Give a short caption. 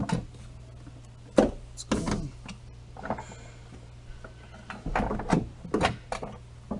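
Irregular knocks, clunks and clatter of hands working the ABS brake module loose from its mounting in the cowl area, over a steady low hum.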